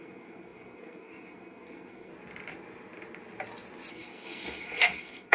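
Handling noise as the oar stopper is shifted and squared on the sleeved oar shaft: a click, a rising scrape, then two sharp knocks near the end, over a faint steady room hum.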